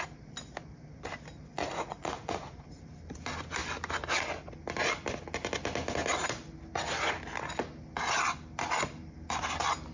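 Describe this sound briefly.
Spatula scraping along a metal baking sheet, working under baked cookies to loosen them: a long run of short scraping strokes.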